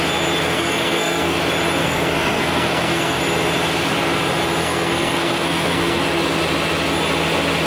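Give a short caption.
Fendt Favorit tractor's diesel engine running steadily under load as it drives over and compacts chopped grass on a silage clamp, with a Krone loader wagon unloading grass behind it.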